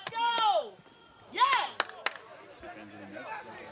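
Short shouts from soccer players on the pitch, one near the start and another around the middle, with a few sharp knocks of the ball being kicked in between.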